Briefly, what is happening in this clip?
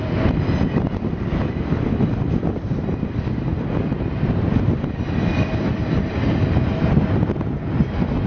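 Freight train with four diesel locomotives hauling double-stack container cars past: a loud, steady rumble of the engines and the wheels on the rails.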